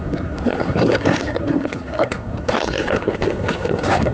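Handling noise: irregular crunching clicks, scrapes and light knocks, loudest about two and a half seconds in.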